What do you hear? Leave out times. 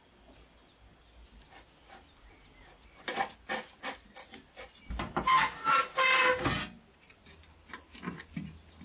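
Metal parts of a restored antique kerosene stove being handled and fitted together on a wooden workbench: several separate bursts of scraping and clicking, metal against metal and against wood, with pauses between.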